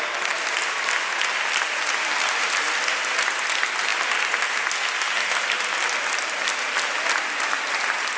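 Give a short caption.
Large audience applauding with dense, steady clapping.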